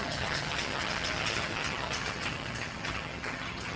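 Sparse applause from a small crowd in a mostly empty ice arena: scattered single claps, tapering off.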